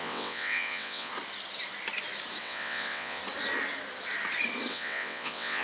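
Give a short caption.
Small birds chirping over and over, with an even hiss underneath and a few sharp clicks, as a metal spatula stirs chickpeas in an aluminium karahi.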